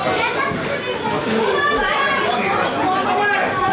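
Crowd shouting and calling out, many overlapping voices with children's voices among them, in a large hall.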